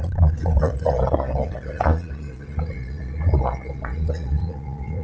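Motorboat running on the river: a steady engine drone with a low rumble, under irregular splashing of water against the hull that is strongest in the first two seconds.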